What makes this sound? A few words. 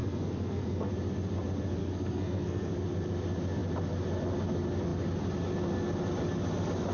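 diesel locomotive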